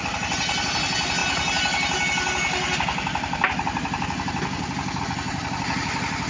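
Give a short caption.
Stationary diesel engine driving a homemade bandsaw mill, running steadily with a fast, even chugging beat.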